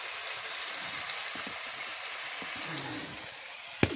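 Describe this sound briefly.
Chicken leg pieces sizzling in hot oil in a steel kadhai while a spatula stirs them, with scattered scrapes and knocks against the pan.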